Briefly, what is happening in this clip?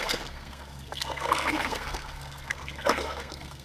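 Water splashing and trickling in repeated bursts as a wooden paddle strokes the water beside a small boat.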